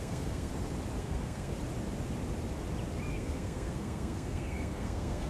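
Wind noise, a steady rumbling hiss, with a small bird giving a few short, curling chirps.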